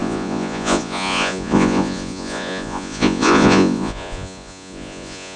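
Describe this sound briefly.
A wide pan of fish stew, just uncovered, simmering with a steady hiss.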